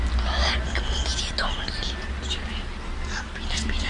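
Soft whispering: a few short, breathy, hissy sounds over a low steady hum.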